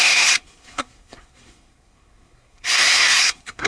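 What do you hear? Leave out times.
Electric drill running in about eight short bursts, its motor whine wavering as the bit works into the wood, drilling holes for joining the wooden panels with dowels.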